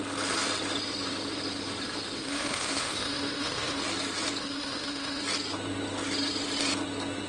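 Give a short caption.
Pillar drill running steadily as its bit cuts into a thick aluminium block.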